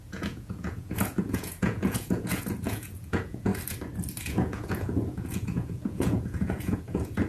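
Hand screwdriver turning a screw through a plastic face-mask clip into a football helmet shell: a run of small irregular clicks and scrapes.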